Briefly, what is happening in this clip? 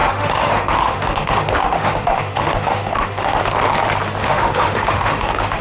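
Hooves of several horses clip-clopping at a walk on cobblestones, a dense, irregular run of strikes. A steady low hum runs underneath.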